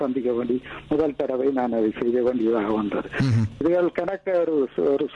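Speech only: a man talking continuously in Tamil, with a thin, telephone-like sound.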